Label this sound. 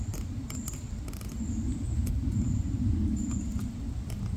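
bird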